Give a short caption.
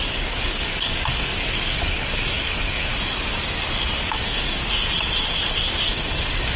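Night-time tropical jungle insect chorus: a steady high-pitched chirring, with other insect calls swelling and fading over it and a low steady rumble underneath.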